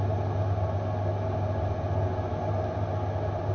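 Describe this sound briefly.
Electric potter's wheel running with a steady motor hum as terracotta clay is centred on it, pushed down and drawn up into a cone.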